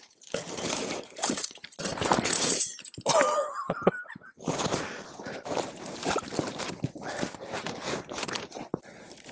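Thin ice and sticks crunching and cracking in irregular bursts as a trapper in waders steps and works in a broken hole in the ice.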